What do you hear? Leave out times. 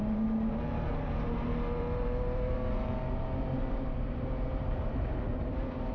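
BMW E30 race car's straight-six engine heard from inside the stripped cabin, run hard at high revs. Its pitch climbs and drops back several times as it is shifted and lifted for corners.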